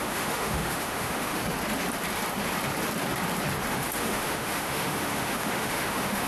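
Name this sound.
rain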